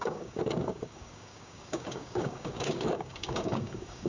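Irregular knocks, clatter and rustling of assorted items being handled and moved about in a storage unit.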